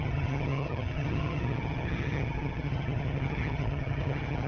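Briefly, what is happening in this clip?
Motorcycle engine running as the bike rides slowly through soft sand, with small rises and falls in revs.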